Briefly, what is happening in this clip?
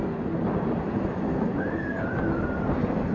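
Narrow-gauge Zillertal Railway train running along street track, a steady rumble of wheels and carriage.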